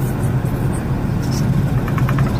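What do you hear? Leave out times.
Fountain pen nib and cotton swab scratching and dabbing ink onto paper in quick, light strokes over a steady low hum.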